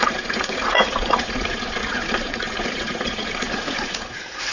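Water pouring and splashing, with one sharp ringing knock about a second in.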